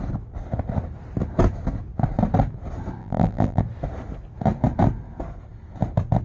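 A knife blade cutting through taut canvas tent fabric in short strokes, each stroke giving a sharp snap as the fibres part, coming irregularly in quick bunches of two to four.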